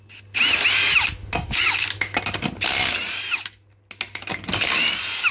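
Cordless impact wrench undoing car wheel nuts in several short bursts, its motor whine rising and falling with each one.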